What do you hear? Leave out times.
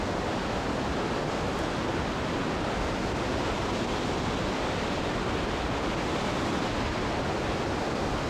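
Steady rushing noise of fast-flowing water, an even roar that does not change.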